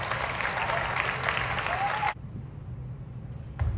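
Audience applauding, with a few cheers, after a table tennis point ends; the applause cuts off abruptly a little over two seconds in. A single sharp tap follows near the end.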